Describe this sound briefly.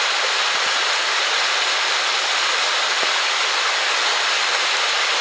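Steady rushing of a small river in flood, swollen by a thunderstorm, its fast muddy water running over rocks.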